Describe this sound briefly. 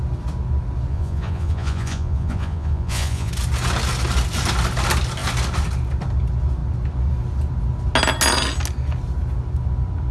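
A new plastic ketchup squeeze bottle being opened by hand.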